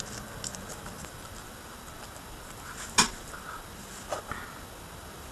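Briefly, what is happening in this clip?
Light handling noises over a steady hiss: small taps and paper rustles as paper and sandpaper discs are handled on a table.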